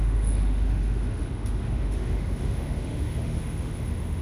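Road traffic passing close by: a deep vehicle rumble that fades away about a second in, leaving a steady hum of traffic.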